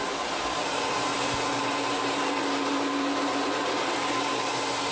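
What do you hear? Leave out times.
Counter-rotating brush (CRB) carpet machine running steadily, its electric motor giving a constant hum with a higher whine over the brush noise.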